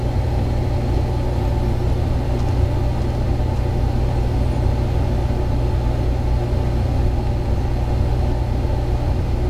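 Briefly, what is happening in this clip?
A steady, unchanging low mechanical hum with several fixed tones in it.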